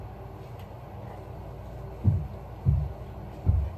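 A steady low hum, then from about two seconds in a run of deep thumps, each dropping in pitch, about three-quarters of a second apart.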